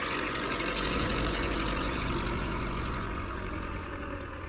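Belarus 510 tractor's diesel engine running steadily under load while it pulls a disc harrow through tilled soil.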